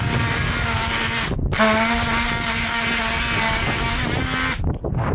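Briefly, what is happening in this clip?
Cordless power saw running under load, cutting into an old wooden hull plank, its motor whine shifting in pitch as it bites.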